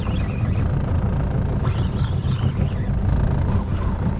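Small fishing boat's outboard motor running steadily, a low rumble, with a thin high whine briefly near the end.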